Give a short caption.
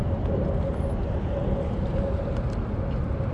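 A steady engine drone: low rumble with a constant mid-pitched hum.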